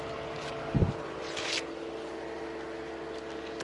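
A steady low machine hum, with a soft thump about a second in and a brief rustle just after.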